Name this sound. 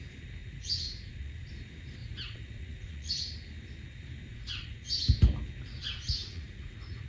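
bird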